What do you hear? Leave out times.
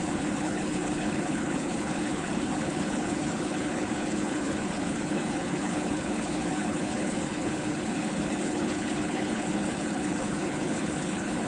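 Steady hum of a kitchen fan running under the cooking.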